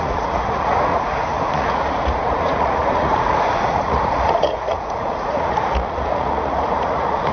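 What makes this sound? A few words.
wind noise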